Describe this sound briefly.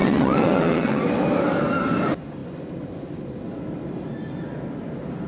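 Roller coaster train rumbling past overhead on its track, with high wavering squeals above the rumble.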